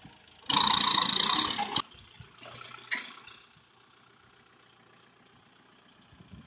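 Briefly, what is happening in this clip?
Kubota M6040SU tractor's diesel engine running under load as it ploughs dry ground with a disc implement, with clattering from the soil work.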